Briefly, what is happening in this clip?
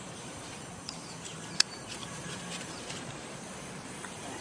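Outdoor forest ambience.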